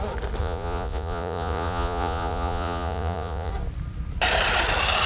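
Electric motor and gearbox of an RC scale crawler truck whining, the pitch wavering up and down with the throttle as it crawls over rock. About four and a half seconds in, the sound jumps abruptly louder and hissier.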